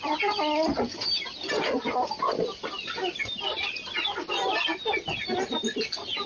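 A flock of Indonesian village chickens (ayam kampung) clucking, with many short calls from several birds overlapping.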